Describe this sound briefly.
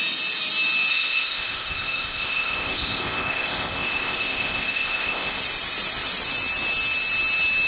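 DENAIR DWW 185 oil-free air compressor running under test: a loud, steady machine noise with several steady high-pitched whining tones.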